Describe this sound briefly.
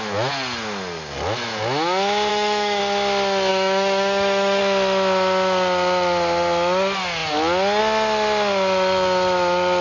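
Gas chainsaw running at high revs while carving into a log, its engine note dipping each time the chain bites into the wood and climbing back as it clears, over and over.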